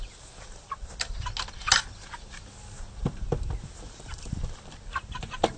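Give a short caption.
Young white meat chickens calling and clucking in a pasture pen.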